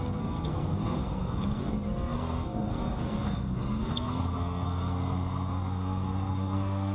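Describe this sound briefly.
2005 Pontiac Grand Prix's engine heard from inside the cabin, running hard under throttle, its pitch dropping away and climbing back up several times as the throttle is lifted and reapplied.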